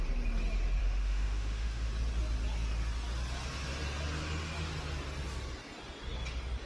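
Hong Kong double-decker electric tram in motion: a loud, low rumble of its running gear on the rails, with a low steady hum. The rumble eases off about five and a half seconds in.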